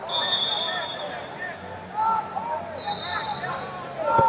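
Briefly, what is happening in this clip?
Sports-hall ambience in a wrestling arena: background chatter of voices with frequent short, high-pitched squeals. A few sharp knocks stand out.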